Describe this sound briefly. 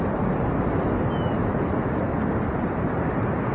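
Steady rush of ocean surf breaking on the beach, mixed with wind on the microphone.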